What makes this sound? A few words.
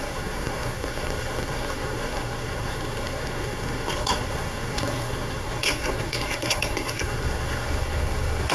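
cup and saucer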